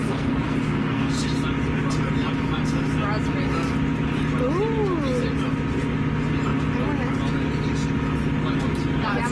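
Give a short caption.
A train running, heard inside the passenger carriage.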